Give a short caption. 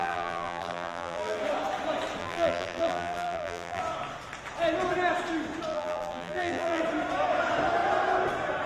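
Voices calling out across an arena hall over a few thuds on a wrestling ring, ending with a heavy slam of a body landing on the ring mat from a suplex.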